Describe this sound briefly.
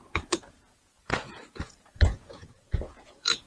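Screwdriver and pick scraping and clicking against the steel bore of a hydraulic cylinder gland as old seals are pried out, short crunches and scrapes at irregular intervals.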